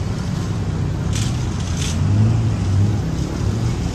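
Steady low motor rumble, with two short hisses about one and a half and two seconds in.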